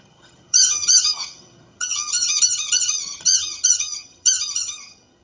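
Squeaky dog toy being squeezed in quick runs of short, high squeaks, in four bursts after a pause of about a second.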